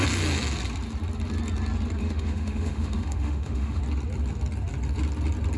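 A motor vehicle engine running steadily at a low pitch, with a short louder burst, like a rev, right at the start.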